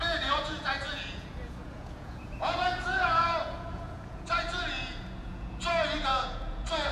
Control Yuan, Taipei - labor protests
labor protests, Sony PCM D50 + Soundman OKM II